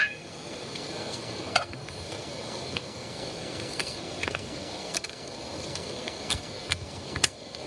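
A stainless steel MSR Alpine Stowaway pot being covered with its lid and its wire handle folded and latched over it: a sharp ringing metal clink about a quarter second in, then a string of lighter clicks and clinks, over a steady hiss.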